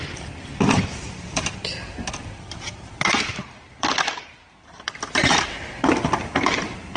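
Stunt scooter decks and wheels clacking against concrete ramps: about ten sharp, irregularly spaced impacts with a rolling hiss between them.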